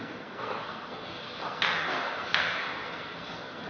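A plastic table tennis ball bouncing on a hard surface, two sharp pings about three quarters of a second apart near the middle, each with a short ringing tail.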